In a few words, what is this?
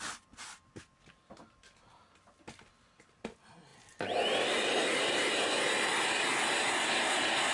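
vacuum cleaner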